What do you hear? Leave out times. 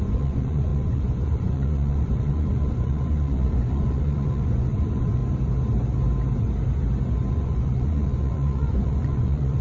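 Cabin noise inside a high-wing turboprop airliner rolling down the runway after touchdown: a steady, loud low engine drone and rumble.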